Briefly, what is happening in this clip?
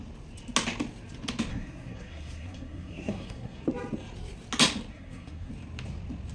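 Sharp plastic clicks and knocks from a Lasko fan's plastic grille being handled, about half a dozen in all.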